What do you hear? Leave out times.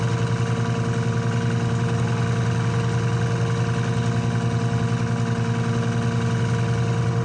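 Portable rice thresher driven by a small engine, running steadily as rice stalks are fed into its drum: an even, unbroken mechanical hum.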